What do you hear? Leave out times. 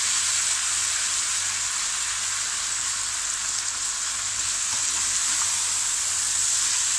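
Chopped tomatoes, peppers, zucchini and onions sizzling in oil in a large nonstick frying pan.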